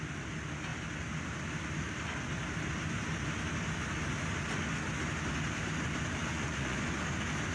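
Fire engine running at a fire scene, its pump feeding hoses: a steady low mechanical rumble under an even hiss, slowly getting louder.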